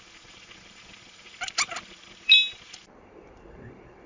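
A quick run of computer-mouse clicks a little under two seconds in, followed half a second later by a short bright ringing ping that fades quickly.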